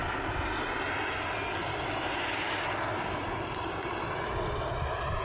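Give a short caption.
Model turbine jet engine of an HSD T-45 Goshawk in flight on landing approach with its gear down, a steady rushing whine.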